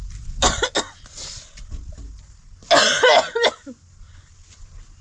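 A person coughing: a short cough about half a second in, then a harder, longer bout about three seconds in.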